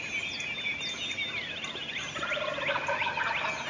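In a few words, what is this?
turkey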